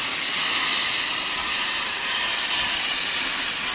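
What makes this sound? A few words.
steam locomotive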